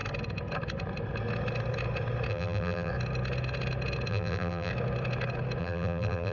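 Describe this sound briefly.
A road vehicle's engine running while it drives, with road noise and frequent short rattling clicks. The engine hum holds steady, stepping down in pitch a few times.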